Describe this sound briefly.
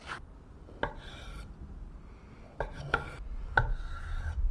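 Chef's knife slicing through a soft, ripe avocado half.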